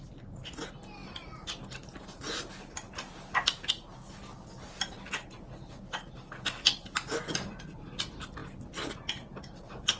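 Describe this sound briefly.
Chopsticks clicking and scraping against a handheld porcelain plate at irregular intervals, with chewing between the clicks, as a man eats.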